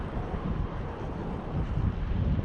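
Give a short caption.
Wind rumbling on the microphone of a moving bicycle, a loud steady low roar, with a few faint clicks and knocks from the ride.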